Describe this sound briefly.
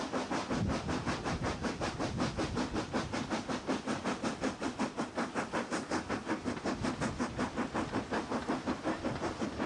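Steam locomotive working hard, its exhaust beats thrashing in a steady, even rhythm, heard from a carriage just behind the engine.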